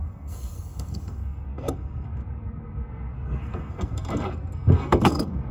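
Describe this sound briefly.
Clicks and metallic knocks of hands working the valve, gauge and line fitting of a nitrous bottle in a truck bed, over a steady low rumble.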